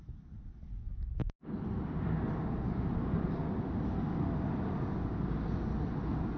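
Steady low outdoor rumble with no clear rhythm or tone. It starts abruptly after a short click and a moment of silence at an edit cut about a second in.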